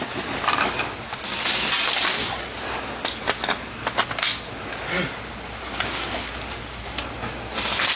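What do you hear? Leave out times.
Airsoft guns firing.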